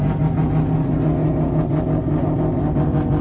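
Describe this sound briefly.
Rotary engine of a drift car running with a steady, lumpy rumble, heard from inside the cockpit.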